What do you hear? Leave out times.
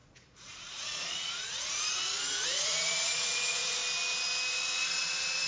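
Power drill with a hex bit backing out the cylinder head bolts of an air compressor pump.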